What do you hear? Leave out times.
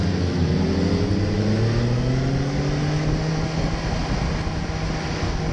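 Kawasaki sport motorcycle's engine running under way.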